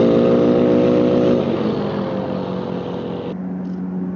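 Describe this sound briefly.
Propeller-driven military drone engines running on the ground, in several cut-together clips. First a dense, hissy engine noise.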